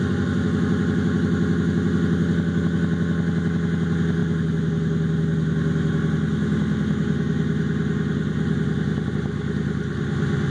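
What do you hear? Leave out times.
Ford F-150's 5.4-litre V8 cold-starting through a true dual Flowmaster Super 40 exhaust with long-tube headers and high-flow cats.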